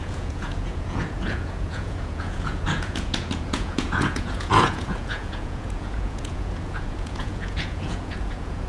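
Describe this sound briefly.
Border collie puppy playing with a stick-and-ball toy on stone patio tiles.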